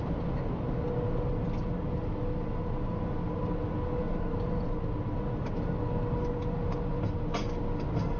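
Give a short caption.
Semi-truck cab at highway cruising speed: the diesel engine's steady drone mixed with tyre and road noise, with a constant hum.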